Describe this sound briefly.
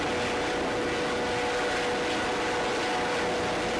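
Federal Police turbine helicopter with a ducted fenestron tail rotor running close by: a steady turbine whine with several fixed tones over the rush of the spinning rotors.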